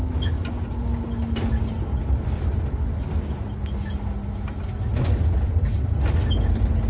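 Inside a city bus on the move: a low road-and-drive rumble with a steady hum and small rattles. About five seconds in it grows louder as the tyres run onto cobblestones.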